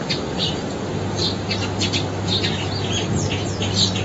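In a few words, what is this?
bird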